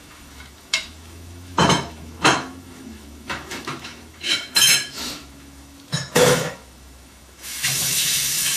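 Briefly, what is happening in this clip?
Utensils clinking and knocking on a dinner plate: several separate sharp clinks, some with a dull thud.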